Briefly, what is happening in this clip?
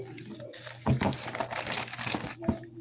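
Clear plastic pocket pages of a trading-card binder crinkling as they are handled and turned, with a few sharp crackles as the sheets flex and flip.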